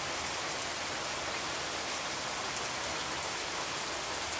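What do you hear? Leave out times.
Steady rain falling: an even hiss that stays at one level throughout.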